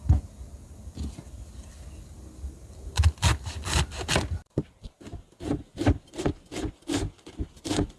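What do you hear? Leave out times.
A large knife chopping cabbage on a wooden chopping board.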